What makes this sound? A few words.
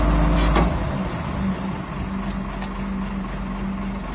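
crane engine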